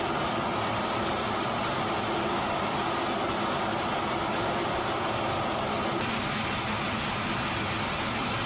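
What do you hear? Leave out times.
Steady rush of jet engine and airflow noise inside a fighter jet's cockpit in flight, with a faint low hum beneath.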